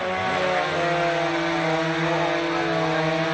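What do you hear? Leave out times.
Two petrol chainsaws running flat out at the same time, cutting through a log in a timbersports race. Their engine notes hold steady, with small shifts in pitch.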